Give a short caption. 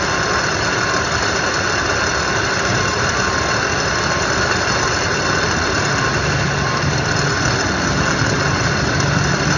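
Steady mechanical drone of warehouse powered conveyor lines running.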